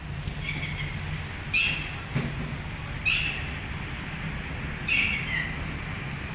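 A bird calling: five short, high chirps spaced a second or two apart, some dipping slightly in pitch at the end, over a steady low hum.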